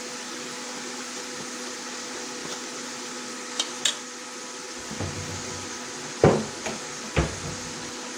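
Metal spoons clinking and knocking against a steel karahi a handful of times, the loudest about six and a half seconds in, over a steady hum.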